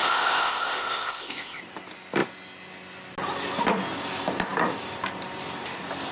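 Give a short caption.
A miter saw's motor runs.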